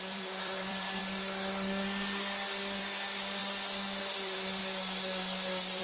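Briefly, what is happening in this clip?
Corded random orbital sander running steadily with a constant hum, sanding the flat face of a painted, v-carved wooden sign.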